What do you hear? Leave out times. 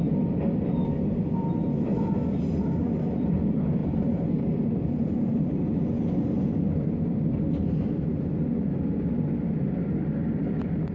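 Noto Railway NT200 diesel railcar running on the line, heard from inside the car.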